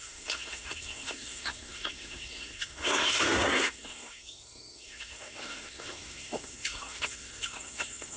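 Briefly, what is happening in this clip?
A person slurping noodles: loud bursts of sucking noise, about seven in all.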